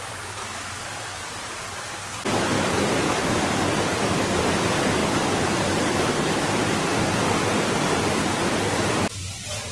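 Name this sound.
stream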